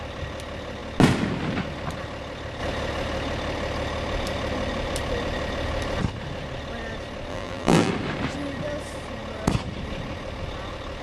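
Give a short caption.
Aerial fireworks bursting overhead.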